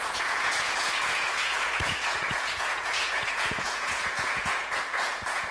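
An audience applauding: a steady patter of many hands clapping, with a few louder single claps standing out in the middle.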